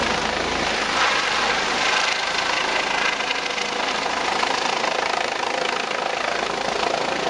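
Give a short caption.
Rescue helicopter's rotor and turbine noise, loud and steady as it descends to land.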